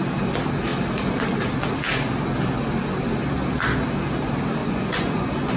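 Sleeved trading cards being handled and laid down on a playmat: three sharp snaps, the two loudest about one and a half and three and a half seconds in and a fainter one near the end, with a few soft ticks of cards shifting, over a steady low hum.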